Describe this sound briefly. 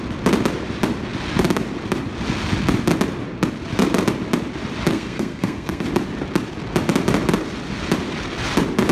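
Many fireworks going off at once: a rapid, unbroken string of bangs and crackles from rockets bursting overhead.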